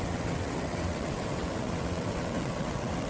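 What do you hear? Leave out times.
Mountain creek rushing over boulders in white-water rapids: a steady, loud, even roar of water.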